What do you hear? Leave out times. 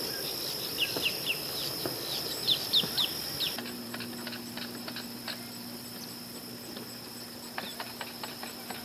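Insects trilling steadily at a high pitch.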